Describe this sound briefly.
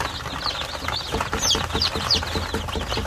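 A brood of newly hatched upgraded native chicken chicks peeping all at once.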